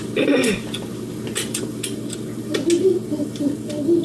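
Scattered light clicks and ticks, with a short louder sound about half a second in.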